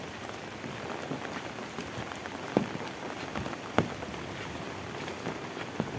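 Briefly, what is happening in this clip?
Heavy rain falling steadily, with many irregular sharp taps of large drops landing close by.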